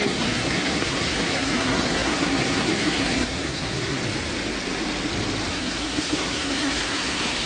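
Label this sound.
running water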